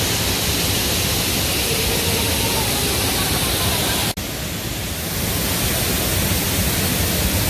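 Waterfall of Tinker's Creek pouring over a rock ledge: a steady, full rush of falling water. It cuts out for an instant about four seconds in, then comes back a little quieter before building again.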